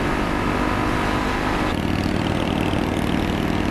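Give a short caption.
Motorcycle engines running steadily at road speed, with wind rumble on the microphone.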